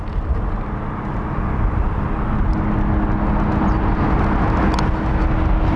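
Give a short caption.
Steady freeway traffic noise, a continuous low roar with a faint engine hum.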